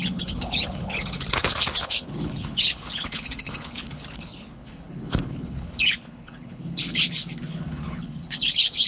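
A flock of budgerigars chirping and chattering, in quick clusters of high calls. A single sharp click comes about five seconds in.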